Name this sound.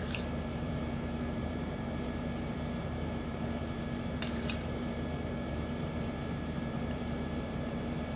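spoon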